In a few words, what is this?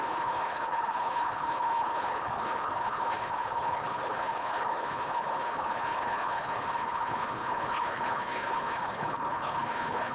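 shopping cart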